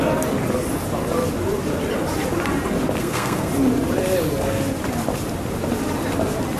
Centre, Ottignies-Louvain-la-Neuve, Belgique - City ambience
Crossing the city between the two main squares.
Ottignies-Louvain-la-Neuve, Belgium